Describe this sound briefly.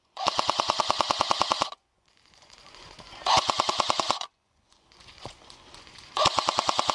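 Airsoft light machine gun firing full-auto in short bursts: a fast, even rattle of shots.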